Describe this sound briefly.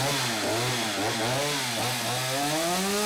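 Stihl two-stroke chainsaw cutting into a wooden block.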